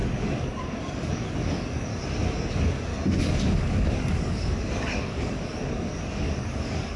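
R46 subway car of the A train running along the track, heard from inside the car. A steady low rumble with a few sharp knocks, about three and five seconds in.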